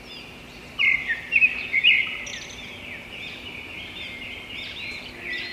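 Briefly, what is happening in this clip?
African wild dogs twittering.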